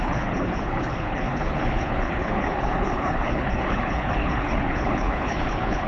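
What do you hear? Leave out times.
A cricket chirping in a steady, evenly repeated high pulse, over a constant low background hum.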